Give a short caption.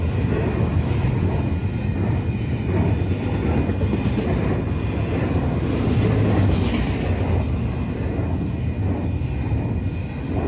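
Double-stack intermodal freight cars rolling past at close range: a steady loud rumble of steel wheels on rail, with rapid clicking as the wheels cross rail joints.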